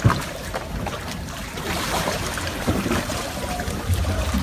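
Muddy floodwater sloshing and splashing, with a light knock early on and a sharp, loud knock near the end.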